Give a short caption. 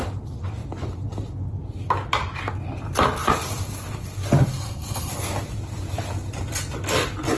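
Handling noises at a table: scattered sharp knocks of items being set down.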